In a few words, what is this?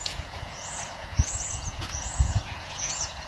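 wading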